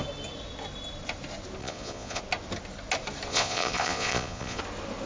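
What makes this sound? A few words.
frying pan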